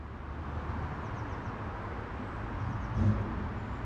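Road traffic noise: a steady low rumble and hiss that slowly grows louder, peaking about three seconds in, like a vehicle passing.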